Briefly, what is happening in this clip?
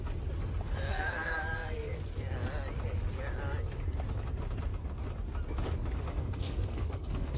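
Truck engine running steadily, heard from inside the cab as a deep, even drone.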